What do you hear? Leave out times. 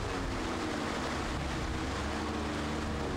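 Outboard engine of an inflatable inshore lifeboat running under way, its pitch drifting up and down, with wind and water rushing past.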